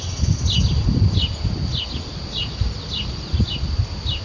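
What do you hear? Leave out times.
Insects calling in a rural summer field.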